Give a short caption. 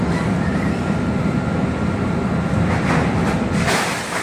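Cross flow chain shredder running and shredding washing machines and refrigerators, with a steady heavy drone and a thin steady whine.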